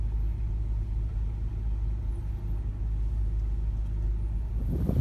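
Steady low rumble of a car, heard from inside its cabin. About four and a half seconds in it gives way to strong, gusty wind buffeting the microphone.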